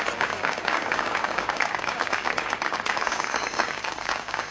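Many deputies in a parliament chamber applauding, a dense run of handclaps with some voices mixed in, thinning out near the end.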